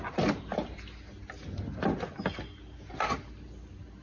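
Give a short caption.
Irregular clicks and knocks of parts and hand tools being handled in a diesel truck's engine bay.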